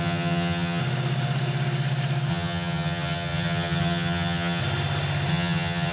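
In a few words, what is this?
diesel locomotive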